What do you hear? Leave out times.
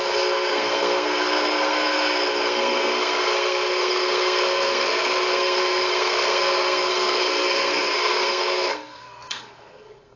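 Knurling tool's toothed wheel pressed into a wood spindle spinning on a lathe, cutting a knurled band with a loud, steady, high whine of many tones.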